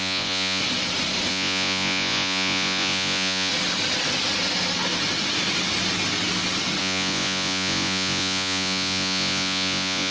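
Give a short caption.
CNC band saw running, its blade cutting a wooden board under program control: steady machine noise.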